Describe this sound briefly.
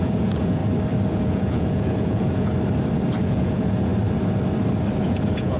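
Cabin noise of an Embraer 175 taxiing after landing: a steady, even rumble from its turbofan engines at low taxi power with a constant hum running through it.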